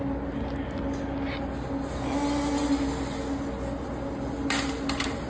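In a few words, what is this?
machine hum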